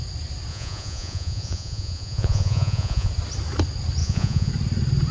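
Forest insects droning steadily at two high pitches, over a low rumble that grows louder about halfway through, with a few faint clicks.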